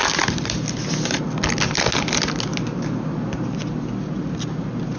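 Foil trading-card pack crinkling and tearing as it is ripped open, loudest in the first second or so, with another crinkle about two seconds in. Only faint rustles follow.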